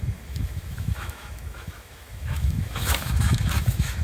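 Wind buffeting the microphone in uneven gusts, with light knocks and rustles of wooden planks being handled; a cluster of knocks comes about three seconds in.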